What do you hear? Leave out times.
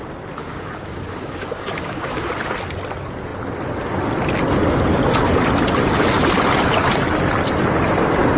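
Sea surf washing in on the shore, a steady rushing noise that swells and falls back in long surges.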